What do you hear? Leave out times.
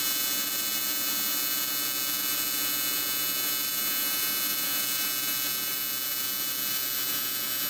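AC TIG welding arc on cast aluminum: a steady buzz with a hiss over it, from an Everlast 325 EXT welder, as a drain bung is welded into an aluminum oil pan.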